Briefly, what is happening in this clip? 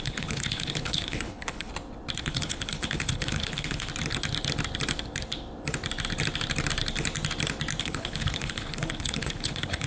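Fast, continuous typing on a custom 65% mechanical keyboard with a cast clear-resin case, carbon fiber plate and unlubed Punchy black linear switches (Gateron all-milky housings).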